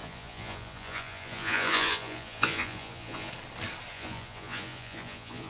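A wooden spatula stirring and scraping mixed vegetables in masala around a kadai, over a faint sizzle. There is a louder scrape about one and a half seconds in, then a sharp knock, and another near the end.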